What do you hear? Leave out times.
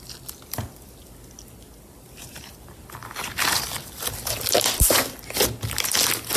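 Hands kneading and stretching glittery blue slime, giving a run of sticky pops and crackles. A few scattered pops open it.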